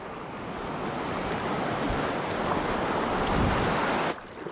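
Waves washing through rocky shallows, with wind noise on the microphone. The noise builds steadily and then drops off abruptly near the end.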